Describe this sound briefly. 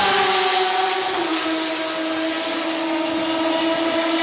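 Racing cars at speed along the straight, engines holding a steady note.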